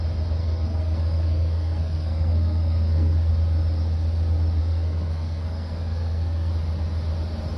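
Low, steady diesel engine rumble of heavy construction machinery working, swelling slightly a few seconds in.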